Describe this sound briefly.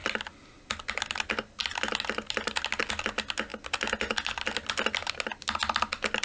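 Fast continuous typing on an NK65 Milkshake mechanical keyboard: prelubed NK Silk Yellow linear switches under PBT Cherry-profile keycaps, in a polycarbonate case with an aluminium plate and band-aid modded stabilizers.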